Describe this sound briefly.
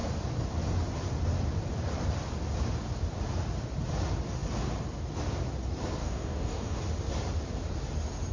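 Freight train of autorack cars rolling past: a steady, heavy low rumble of steel wheels on rail.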